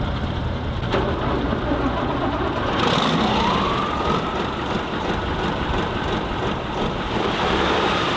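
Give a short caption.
Heavy six-wheel-drive off-road trial trucks' diesel engines working through deep mud.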